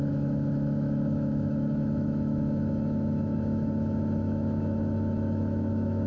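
Boat engine running steadily at constant speed while under way, loud, with an even hum that does not change.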